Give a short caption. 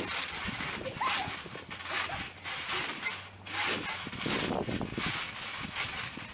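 Bare feet bouncing and sliding on a trampoline mat covered with wet Orbeez water beads: irregular short bursts of scattering, splashing beads.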